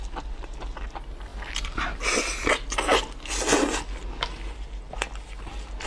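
Close-miked eating of a spicy lamb chop: biting into and chewing the meat, a run of irregular wet clicks and crackly bursts, busiest about two to three and a half seconds in.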